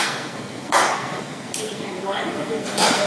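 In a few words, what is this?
dance steps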